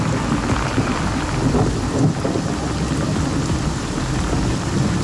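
Heavy rain pouring onto a lake's surface, a dense steady hiss of splashing drops with a low rumble underneath.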